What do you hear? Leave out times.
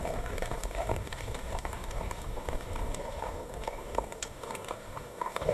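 Coffee being poured into a cup.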